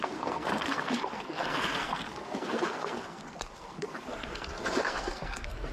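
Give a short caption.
Sea water sloshing and splashing against the rocks below, rising and falling unevenly, with irregular rustles and bumps of clothing and handling close to the microphone.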